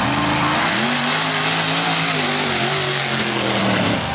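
Mud race truck's big-block V8 running hard at full throttle down the track. The engine pitch rises and falls twice.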